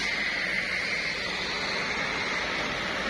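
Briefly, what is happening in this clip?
Roadside traffic: diesel trucks running past, a loaded tandem-axle dump truck pulling away and other heavy trucks approaching.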